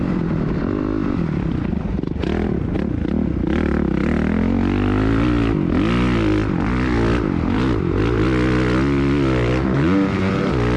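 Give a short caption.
Motocross bike engine revving up and falling back again and again as it is ridden through gear changes, with noisy rushes mixed in.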